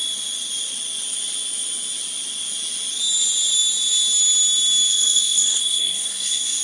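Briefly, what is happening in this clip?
A chorus of insects in tropical forest.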